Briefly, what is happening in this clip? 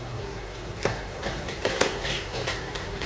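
Whiteboard eraser rubbing over a whiteboard in short, quick strokes.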